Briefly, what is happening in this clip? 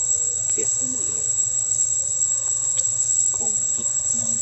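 A steady, high-pitched insect chorus drones without a break.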